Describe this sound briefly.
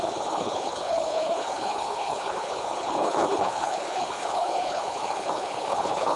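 Ryobi 40V HP brushless 20-inch cordless chainsaw cutting through a thick oak log under load, a steady electric-motor and chain whine that rises and falls slightly in pitch.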